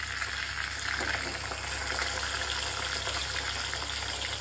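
Pomfret frying in hot oil in an aluminium kadhai: the oil sizzles and crackles steadily as the fish is turned with a metal spatula.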